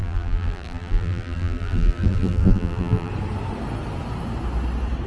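City street traffic, with a vehicle passing loudest about two and a half seconds in.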